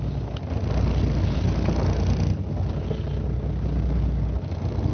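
Fishing boat's engine running steadily at idle, a low hum, with wind on the microphone and sea noise that swells briefly about a second in.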